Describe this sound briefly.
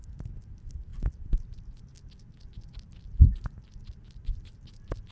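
Sugar glider eating close up against a microphone: a quick, irregular run of small clicking and smacking mouth sounds.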